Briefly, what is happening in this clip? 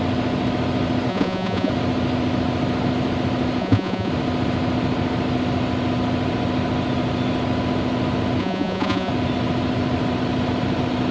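Steady machine hum at constant speed, with an unchanging low drone and a fainter higher tone.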